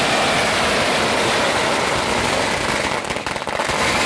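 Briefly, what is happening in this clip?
Firecrackers going off on the street in a dense, continuous rattle of bangs.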